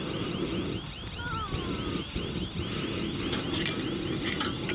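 Wind buffeting the microphone, a steady low rumble. Behind it a faint high chirp repeats about four times a second, and a short falling whistle sounds about one and a half seconds in.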